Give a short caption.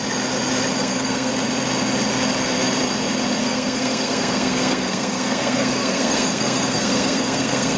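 Haulage cable of the Great Orme cable tramway running over the pulleys between the rails: a steady, unchanging whirring hum with a high whine.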